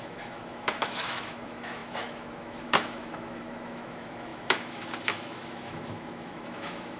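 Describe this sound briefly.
Bakery work sounds: a dozen or so sharp knocks and clinks, scattered and irregular, over a steady machine hum.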